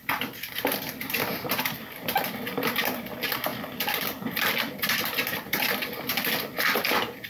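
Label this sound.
exercise wheel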